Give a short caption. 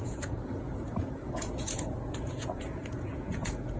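Photocards in clear plastic sleeves being handled and laid on a table: scattered faint clicks and rustles at irregular intervals.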